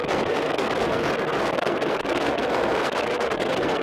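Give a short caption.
Hailstones hitting the roof and windshield of a moving vehicle, heard from inside the cabin as a loud, dense, unbroken clatter of impacts.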